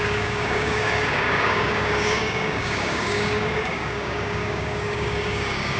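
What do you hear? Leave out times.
Caterpillar 336E hydraulic excavator digging.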